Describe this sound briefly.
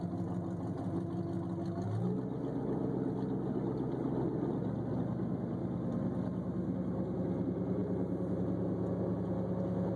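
Inboard engine of a Hacker-Craft mahogany runabout running steadily just after starting.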